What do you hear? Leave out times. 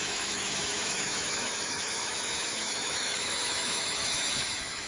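Garment-factory marker plotter running.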